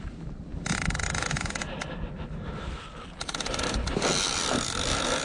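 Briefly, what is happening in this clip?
Fishing reel working under load during the fight with a hooked catfish, with the rod bent hard.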